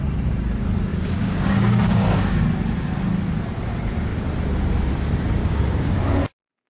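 Slow, congested street traffic: the engines of cars and motorbikes running close by, with one engine swelling louder about one and a half seconds in. The sound cuts off abruptly near the end.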